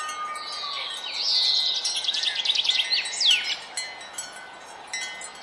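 Wind chime tinkling in quick runs of strikes, with a bird chirping; a fast downward-sweeping call comes about three seconds in.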